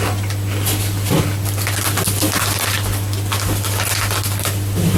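Walkers crisp packet crinkling as it is handled: an irregular scatter of short, sharp crackles.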